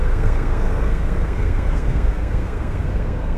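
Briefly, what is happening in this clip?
Street traffic ambience.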